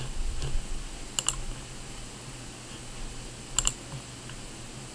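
Computer mouse clicks: a quick pair of clicks about one and a half seconds in, another pair near four seconds, and a third near the end, over a low steady hum.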